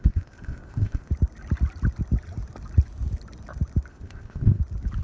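Irregular low thumps and rumble on the camera microphone, several a second, thickening briefly near the end.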